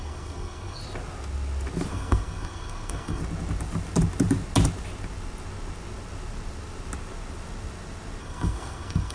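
A few separate computer keyboard keystrokes, with the loudest about four and a half seconds in and another small cluster near the end, over a steady low background hum.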